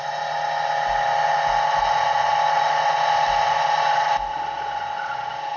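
Watchmaker's lathe running with a steady high whine while a hand graver turns down the end of a 1.8 mm rod toward 1.4 mm. The hiss over the whine drops away suddenly about four and a half seconds in.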